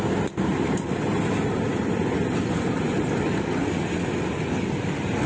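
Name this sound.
diesel locomotive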